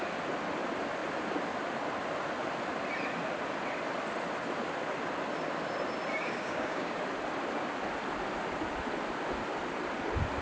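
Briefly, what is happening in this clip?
Steady rushing of running water from a stream in the valley below, with a few faint short high chirps scattered through it.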